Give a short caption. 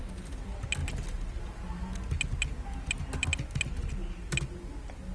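Computer keyboard typing.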